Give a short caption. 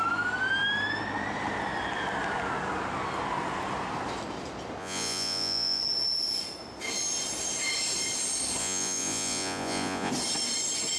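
Transperth A-series electric train running past on the rails.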